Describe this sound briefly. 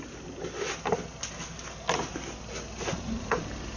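Light handling noise.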